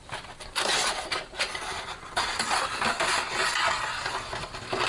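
Chunky aroid potting mix with orchid bark being added to the bottom of a ceramic pot: a gritty, crackling rustle full of small irregular clicks, starting about a second in.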